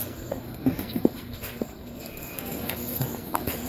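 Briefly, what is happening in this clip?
Handling clatter.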